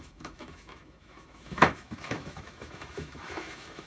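Latex 260 modelling balloon being twisted and handled. There is one sharp rubber snap about two seconds in, with fainter clicks and rubbing of latex around it.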